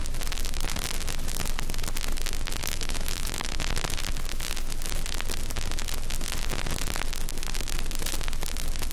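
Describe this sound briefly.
Surface noise of a vinyl record playing a blank stretch of groove: steady hiss with dense crackle and clicks.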